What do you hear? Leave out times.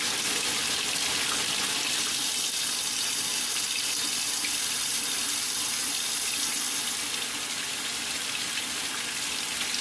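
Water rushing into the tub of a Maytag Centennial top-load washer through its fill valve as the delicate cycle begins filling.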